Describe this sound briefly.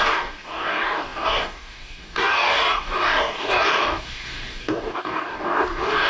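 Metal spoon scraping round the bottom of a pan of thick maja blanca (corn and coconut milk pudding) being stirred until it thickens.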